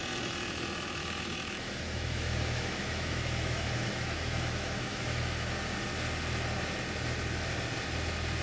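Bar polishing machine running as a steel barbell shaft is fed through its rollers for the final polish: a steady low machine hum that grows stronger about two seconds in.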